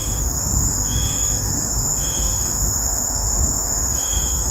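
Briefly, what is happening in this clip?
Steady high-pitched chorus of insects such as crickets.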